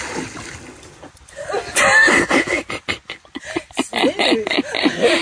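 A dog splashing as it wades out of shallow dam water, loudest about one and a half seconds in, then a person's voice in short rapid bursts until a sudden cut.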